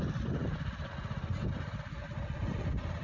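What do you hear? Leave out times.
A motor vehicle's engine running steadily at low speed, a rapid low pulse throughout, with a few short knocks over it.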